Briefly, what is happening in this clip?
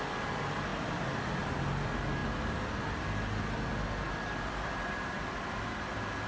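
Steady hum of a BEE B23 vacuum ironing table's suction fan.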